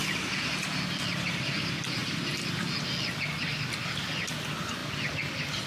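A person eating grilled snails, slurping the meat from the shells and chewing, with scattered small clicks. Birds chirp briefly over a steady low hum.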